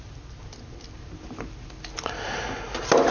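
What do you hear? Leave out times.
Plastic RO tubing and push-fit tee fittings being handled and fitted together by hand: scattered sharp clicks and short rustles as the out-sensor tee goes into the 1/4-inch water line.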